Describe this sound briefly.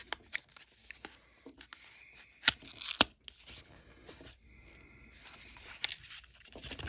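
A cardboard trading-card hanger box being opened by hand: tearing and crinkling of the packaging.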